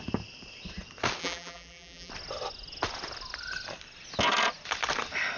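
Jackfruit bulbs being tossed onto a metal tray, landing with several irregular sharp taps. The loudest come about a second in and at about four and a half seconds.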